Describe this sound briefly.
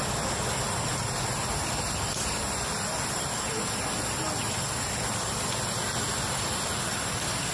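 Steady high-pitched drone of insects over a low background hum, with two faint clicks.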